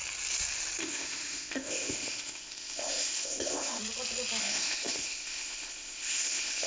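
Vegetables sizzling as they are stir-fried in a metal wok, with a metal spoon scraping through them and clinking sharply against the pan about five times.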